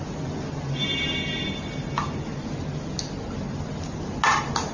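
Metal spoon knocking and scraping against a small steel saucepan while thick mango phirni is spooned into clay bowls: a faint ringing tone early on, a small click, then one sharp knock near the end, over a low steady hum.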